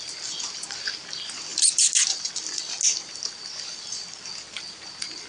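Puppies eating from food bowls: a run of small wet chewing and clicking sounds, with a quick cluster of louder sharp clicks about one and a half seconds in and one more a second later.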